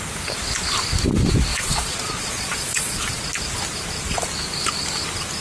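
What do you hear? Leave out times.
A person chewing and biting into food.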